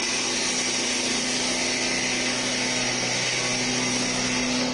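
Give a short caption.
Combination planer-saw woodworking machine running: a steady motor hum under a loud, high cutting hiss.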